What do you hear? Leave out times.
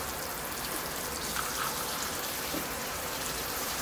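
Water from a watering can's rose sprinkling steadily onto the gritty soil of a freshly repotted bonsai and the wet tray around it.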